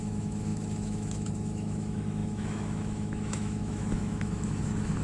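Steady low hum of an engine running, with a few faint clicks.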